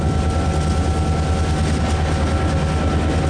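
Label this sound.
diesel locomotive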